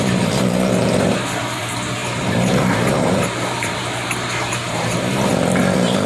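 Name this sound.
puppy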